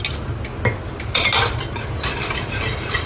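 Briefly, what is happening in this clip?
Metal utensils stirring barbecue sauce in a stainless steel saucepan, clinking and scraping against the pan. There are a few sharp clinks.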